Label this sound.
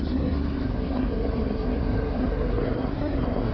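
aircraft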